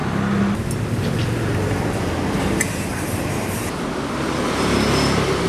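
Motor vehicles and road traffic running, a dense steady noise with no clear single event.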